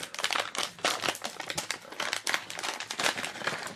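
A silver foil blind-box pouch being opened and crinkled by hand, a dense run of irregular crackles.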